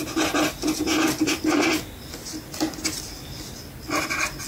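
Pen writing on paper: faint strokes in short spurts during the first two seconds, a pause, then a few more strokes near the end.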